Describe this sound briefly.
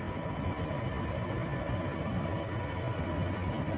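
Motor scooter's engine and road noise at a steady cruising speed, with a thin steady whine over it.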